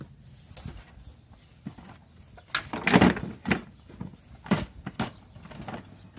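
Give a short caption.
Metal climbing hardware (carabiners and harness buckles) clinking and jangling as it is handled, with knocks of gear being set into a plastic rolling toolbox. The clicks and clanks come in irregular bursts with short pauses between them.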